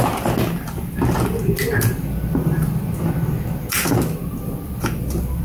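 Handling clicks and rattles of a car cigarette-lighter plug being pushed into a 12-volt socket adapter, with one sharp click about four seconds in as it seats, over a faint steady low hum.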